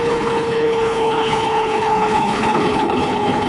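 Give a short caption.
Fire engine's warning device sounding one long held tone that slowly falls in pitch, over the rumble of the fire apparatus pulling out.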